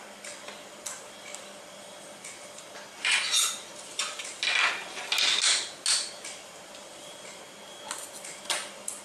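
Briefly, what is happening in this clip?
Small screwdriver and screws on a laptop's metal hard-drive bracket: light, scattered clicks and scrapes.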